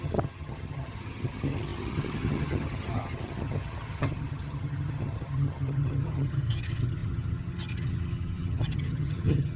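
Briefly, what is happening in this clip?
A motor vehicle passing on a street.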